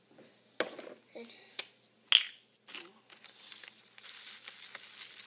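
Several short, sharp clicks and taps, the loudest about two seconds in, then a soft steady rustle as dry ingredients and their containers are handled.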